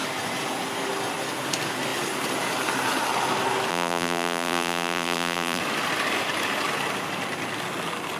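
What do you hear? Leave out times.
OO-gauge model train of vans with a Class 90 electric locomotive running past on the layout's track, with a steady rattling run of wheels and motor.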